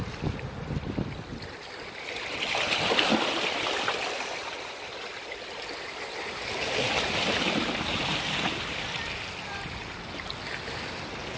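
Sea waves washing onto the shore, two swells of surf rising and falling a few seconds apart.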